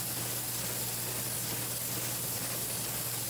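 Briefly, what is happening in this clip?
Pencil painting machine running: a steady, even hiss over a constant low hum, with no separate clicks or knocks.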